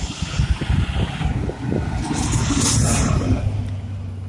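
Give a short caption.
A truck drives past on the road.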